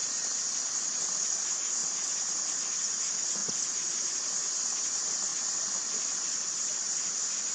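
Steady high-pitched chorus of insects, a continuous unbroken buzzing trill.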